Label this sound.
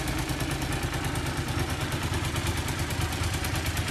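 motorcycle engine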